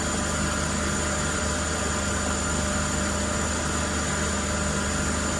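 Steady electrical hum and hiss with a few faint steady high tones, with nothing else happening: the background noise of an old video recording.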